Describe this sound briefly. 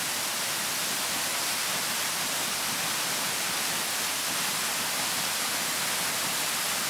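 Waterfall: water falling and splashing onto rocks close by, a loud, steady, unbroken rush.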